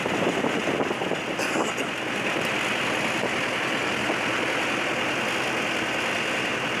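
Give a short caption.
Tractor engine running steadily, heard from on board while riding along, a dense, even drone.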